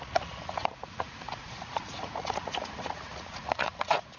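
Wooden stick stirring glue and shaving cream in a disposable aluminium foil pan, clicking and crinkling against the thin foil in quick irregular taps, with a bunch of louder clicks near the end. A steady low rumble of wind on the microphone lies under it.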